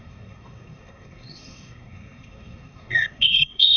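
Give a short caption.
Oriental magpie-robin (kacer poci) singing.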